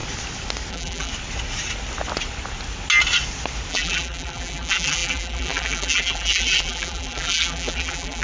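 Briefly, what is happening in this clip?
Shovel scraping and knocking against stones and gravel in a smoking stone fire pit, in irregular strokes of short scrapes and clinks.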